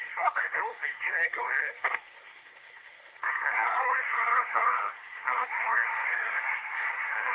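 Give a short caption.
Voice traffic over a two-way radio, heard through a handheld radio's small speaker: thin, narrow-band voices in a few transmissions, with short gaps and clicks between them.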